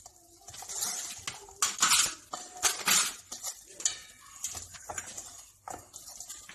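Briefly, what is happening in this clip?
A bare hand mixing raw chicken pieces with spice powders in a stainless steel bowl: the pieces knock and scrape against the metal in irregular clatters.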